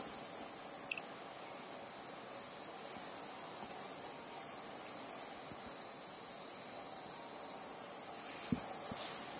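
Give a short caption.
Steady high-pitched drone of an insect chorus.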